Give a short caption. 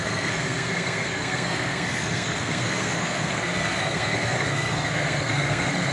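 Pressurized blowtorch burning with a steady rushing hiss as it singes the hair off a slaughtered goat's carcass.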